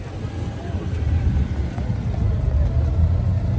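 Steady low rumble of motor traffic, with faint voices of people in the background.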